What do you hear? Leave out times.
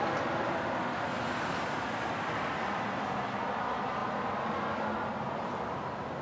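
Front-loader garbage truck's diesel engine running steadily with its hydraulics working as the front arms lower an emptied dumpster back to the ground.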